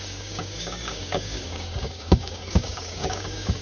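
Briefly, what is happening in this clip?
Irregular clicks and light knocks of hand work on the metal inner panel of a car door, over a steady low hum.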